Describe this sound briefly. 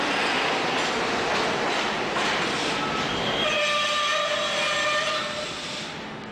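New York City subway train pulling into the station: wheels rumbling and clattering over the rails.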